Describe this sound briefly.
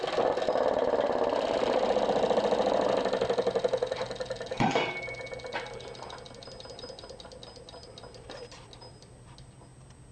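Model electromagnet (solenoid) electric engine running fast at about 1600 RPM, its coil and contact switch making a rapid, even clicking buzz.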